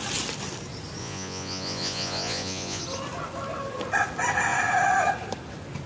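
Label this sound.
rooster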